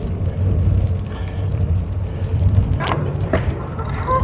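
Steady low rumble of wind and riding noise from a bicycle rolling along a park path, with two sharp clicks about three and three and a half seconds in. Faint short bird calls come near the end.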